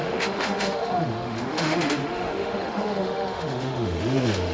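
Bissell vacuum cleaner running over carpet, with a steady motor whine and short crackling bursts about half a second and two seconds in as small plastic and foam debris is sucked up.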